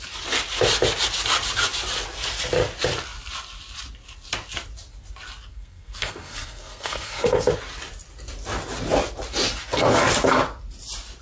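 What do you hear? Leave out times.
Hands rubbing and handling paper on a journal page, in irregular scraping strokes.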